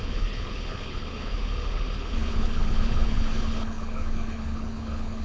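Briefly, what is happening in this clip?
Ship deck machinery running with wind noise on the microphone, as the CTD rosette is hoisted on its cable by the deck crane.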